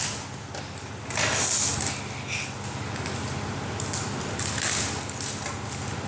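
Cardboard gift box being handled as its packing tape is cut and pulled off: a few short scratchy rips among rustling and scraping, the first right at the start, another about a second in, and one around four and a half seconds in.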